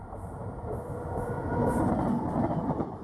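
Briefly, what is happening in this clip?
Express train hauled by an electric locomotive passing close by at speed.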